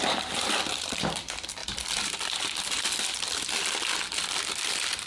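Clear plastic wrapping crinkling and rustling as a small accessory is handled and unwrapped, a dense, continuous run of crackles.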